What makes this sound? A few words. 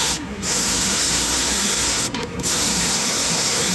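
drill sanding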